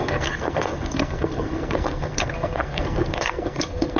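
Close-up chewing and biting of braised pork, with many irregular wet mouth clicks and smacks.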